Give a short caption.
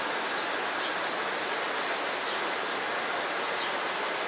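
Steady outdoor ambient noise, an even hiss with no single distinct source, with faint short high chirps scattered through it.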